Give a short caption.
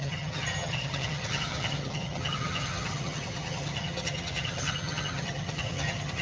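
An engine idling, a steady low rumble heard from inside a car, with a few short knocks or clicks.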